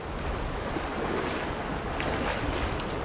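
Rushing river water running over shallow rapids, a steady noise that fades in at the start, with wind buffeting the microphone.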